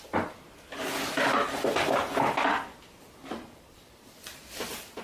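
Dishes and cutlery clattering: a dense run of knocks and clinks with a short metallic ring about a second in, lasting under two seconds, then a few lighter knocks.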